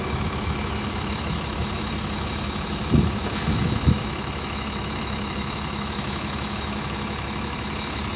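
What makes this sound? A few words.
bus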